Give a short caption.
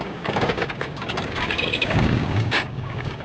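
Outdoor mix of scattered knocks and clatter, with motor vehicles passing several times and birds calling.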